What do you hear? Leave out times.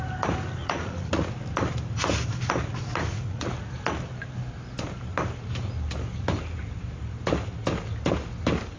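Pestle pounding lemongrass and other aromatics in a stone mortar.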